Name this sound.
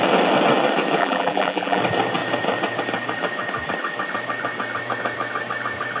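radio static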